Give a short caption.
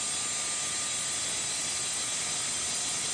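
An Evolution Rage 3 mitre saw's blade cutting slowly through aluminium chequer plate in one long, steady cut.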